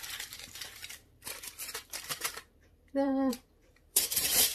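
Aluminium foil crinkling and crackling in three stretches as it is folded and pressed tightly around a roast, with a brief hummed voice sound a little past halfway.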